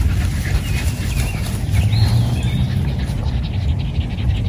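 Miniature Pinscher panting hard after running, with a few faint high chirps and a low steady rumble underneath.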